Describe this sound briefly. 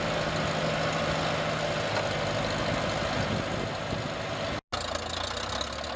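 Gas engine of a truck-mounted auger drilling rig running steadily, its pitch stepping up and down a few times as the rig's hydraulic mast is lowered.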